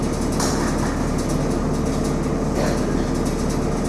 t IJ, Amsterdam - Naar Noord